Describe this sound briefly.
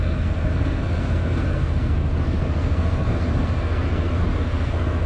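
Honda NC750X's parallel-twin engine running at a steady cruise, a constant low drone mixed with wind rush and tyre noise on a wet road.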